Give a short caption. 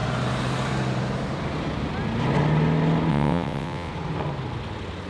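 Cars driving past one after another in street traffic, their engines accelerating and revving. Engine notes rise and fall in pitch several times as each passes; among them is the Gemballa Tornado, a heavily modified Porsche Cayenne.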